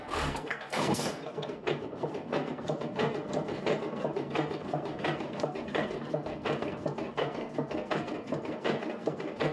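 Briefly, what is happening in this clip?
Hopper-cooled hit-and-miss flywheel engine running: a fast, even mechanical clatter from its valve gear and igniter.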